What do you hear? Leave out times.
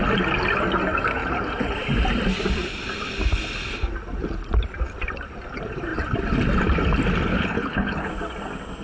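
Scuba diver breathing underwater.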